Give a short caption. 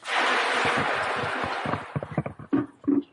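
Water being poured while coffee beans are washed.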